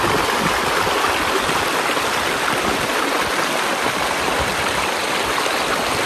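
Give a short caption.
Clear mountain creek running over a shallow rocky riffle.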